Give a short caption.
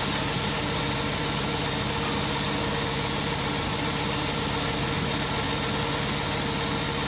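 Small tractor's engine running steadily at an even speed, driving the generator that powers the mobile milking system.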